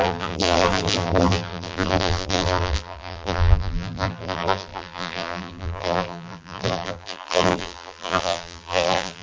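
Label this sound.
footsteps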